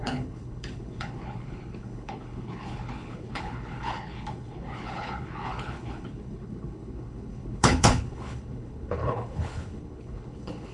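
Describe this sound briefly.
Metal spoon stirring and scraping in an aluminium pot of rice and peas, with scattered clinks against the pot.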